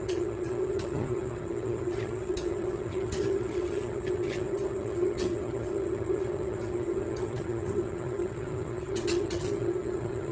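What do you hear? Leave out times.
Electric arc welding on steel bars.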